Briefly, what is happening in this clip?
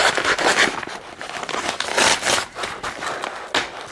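Padded paper mailer envelope being cut and torn open with a pocketknife, the paper tearing and crinkling in bursts.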